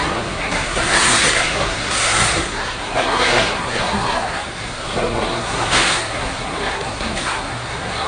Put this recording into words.
Walking in the traditional market, lunar New Year, Binaural recordings, Sony PCM D100+ Soundman OKM II